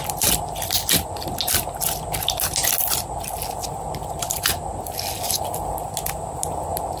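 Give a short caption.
Glitter slime squeezed and pulled by hand, giving clusters of sticky crackling, popping clicks, with a few single sharp clicks in between.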